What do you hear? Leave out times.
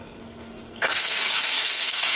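Steel parts being handled and clamped on a steel table: scattered clanks and clicks, some with a short metallic ring.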